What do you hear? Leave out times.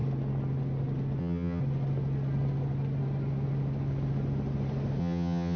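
Robinson R44 helicopter running, heard from inside the cabin: a steady, loud engine-and-rotor hum with a constant low drone.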